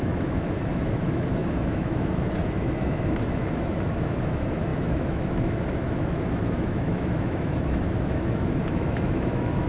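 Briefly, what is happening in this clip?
Steady rumble of engine and airflow noise inside an airliner cabin on final approach, with a few faint clicks.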